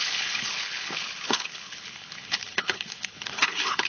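Bay leaves and dried red chillies sizzling as they go into hot oil in an aluminium kadai, for a dal tempering; the sizzle is loudest at first and fades over about two seconds. After that a spatula scrapes and clicks against the pan as the spices are stirred.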